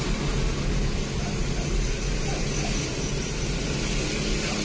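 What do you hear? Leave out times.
Steady road noise heard from inside a car under tow, with the running engine of the kulong-kulong motorcycle rig pulling it. A few brief louder rushes of noise come now and then.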